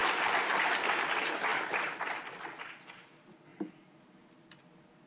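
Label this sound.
applause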